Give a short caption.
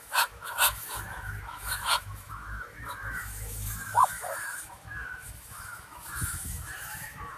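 Muscovy ducks calling softly in a quick repeated series.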